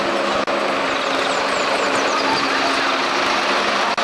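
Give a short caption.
A crane truck's engine running steadily, with an even hum.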